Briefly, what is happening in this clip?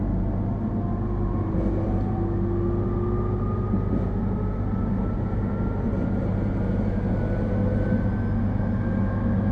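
IGR7000 series electric train accelerating, heard from inside the car.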